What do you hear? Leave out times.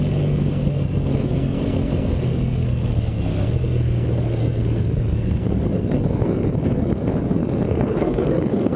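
Aprilia Caponord's V-twin engine under way at speed, heard from a camera mounted on the bike.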